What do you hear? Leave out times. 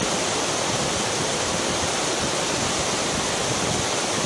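Waterfall pouring: a steady, unbroken rush of falling water.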